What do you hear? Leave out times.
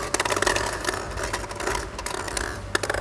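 Hollow plastic draw balls clicking and rattling against one another and the glass bowl as one is picked out and handled: a dense run of small, sharp clicks.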